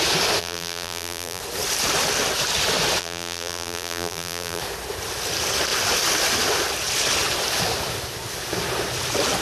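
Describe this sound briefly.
Small sea waves lapping and breaking on a sandy beach.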